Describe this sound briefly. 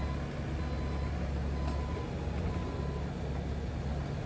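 2018 Bobcat T595 compact track loader's diesel engine running under varying load as the machine drives, turns and lifts its bucket.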